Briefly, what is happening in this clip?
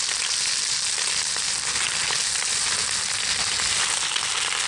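Thick-cut bacon and sausages frying in a steel pan on a gas-canister camp stove: a steady sizzle with frequent small crackles of spitting fat.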